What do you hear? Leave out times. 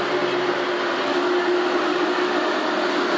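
Frecciarossa high-speed train pulling into a station platform: a steady loud rush of train noise with a held hum.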